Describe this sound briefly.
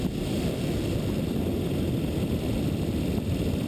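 Wind buffeting a moving camera's microphone at speed on a fast bicycle descent: a steady low rumble of rushing air that does not let up.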